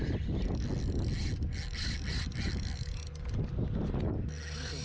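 Penn Spinfisher VI 4500 spinning reel being cranked against a hooked fish, giving quick irregular mechanical clicking, under heavy wind rumble on the microphone. The sound changes abruptly about four and a half seconds in to a steadier hum.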